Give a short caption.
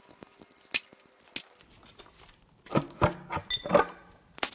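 Scattered clicks, snaps and rattles of plastic connectors and clips as a cut wiring harness is unclipped and pulled off a Toyota 2GR-FE V6 engine.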